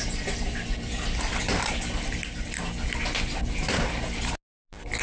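A cat eating dry kibble from a stainless steel bowl: irregular crunching as it chews, with small clicks of kibble against the metal. The sound cuts out for a moment near the end.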